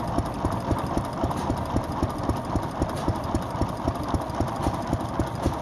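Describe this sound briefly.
1936 Austral N type 1.5 hp single-cylinder petrol stationary engine running steadily with an even, regular beat, running well.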